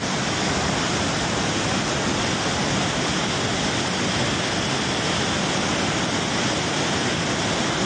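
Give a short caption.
Rain-swollen waterfall in spate: a torrent of muddy floodwater rushing down a rocky slope in a loud, steady, unbroken rush.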